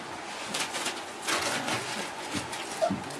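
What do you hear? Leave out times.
Four-week-old Boerboel puppies walking over newspaper, the paper rustling and crinkling under their paws.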